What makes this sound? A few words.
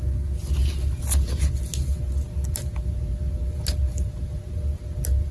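toy battery compartment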